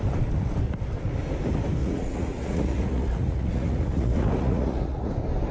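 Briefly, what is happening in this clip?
Riding noise from a fat bike on a packed-snow trail, picked up by a handlebar-mounted camera: a loud, steady low rumble of wind and vibration with a few brief knocks from bumps.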